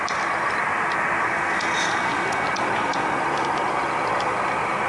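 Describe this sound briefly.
Steady roar of jet aircraft engines, holding level with no clear rise or fall, with a few faint clicks scattered through it.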